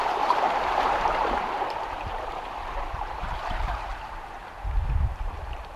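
Small sea waves washing and gurgling against shoreline rocks, a steady splashing wash, with a brief low rumble about four and a half seconds in.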